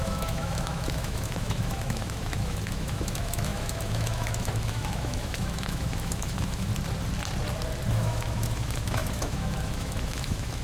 Kejimkujik National Park Campers Singing, rain, flickering fire